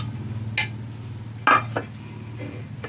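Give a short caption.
A knife scraping and tapping on an enamel plate as sweet potato is cut into cubes: irregular scrapes and clicks.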